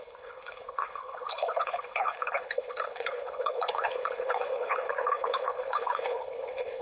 movements of waters on the bottom of the forest's lake
Lithuania, 24 September